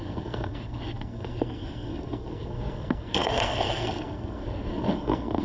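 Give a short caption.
A bass and its water tipped from a plastic bag back into the pond.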